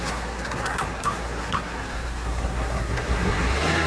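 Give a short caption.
Keys and a seatbelt buckle clicking.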